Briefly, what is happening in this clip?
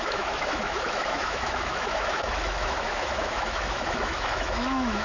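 Steady rush of a shallow mountain stream running over rocks.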